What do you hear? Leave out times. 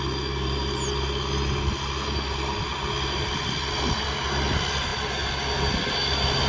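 Kubota M6040 tractor's four-cylinder diesel engine running steadily under load as it pulls a disc plow through a field.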